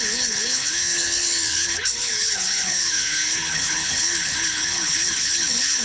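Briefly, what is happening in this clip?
Angle grinder cutting into a sway bar end link, its motor whine wavering up and down as the load on the disc changes.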